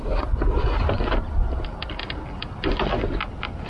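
A run of light plastic clicks and taps as a tinted Puig windscreen is worked into the clip-in brackets of a BMW R1200 GS Adventure, thickest between about two and three and a half seconds in, over a low rumble.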